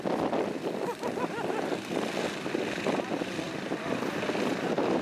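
A pack of racing karts' engines running together, many overlapping engine notes wavering up and down as the drivers rev.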